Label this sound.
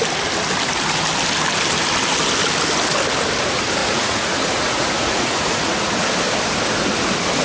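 waterfall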